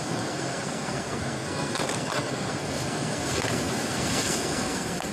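Steady wash of sea surf, with a few sharp clicks scattered through it.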